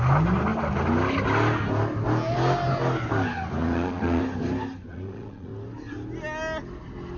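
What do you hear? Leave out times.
A vehicle's engine revving up and down again and again as its tyres spin and slide on snow and ice in donuts, with brief squealing chirps from the tyres.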